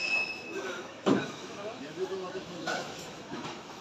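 Busy market ambience: scattered background voices of shoppers and vendors. A short, high, steady squeal sounds right at the start, and a single sharp knock comes just over a second in.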